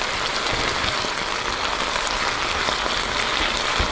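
Stir-fry vegetables in a thin sauce simmering in an electric skillet: a steady, even sizzle with small crackles.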